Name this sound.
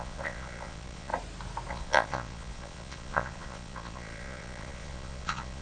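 RC car parts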